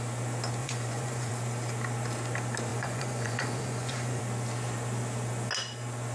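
A screwdriver tightening a steel screw into the cast-aluminium casting of an AC dual-action fuel pump held in a vise, making light scattered ticks and clicks. About five and a half seconds in comes one much louder sharp knock. A steady low hum runs underneath.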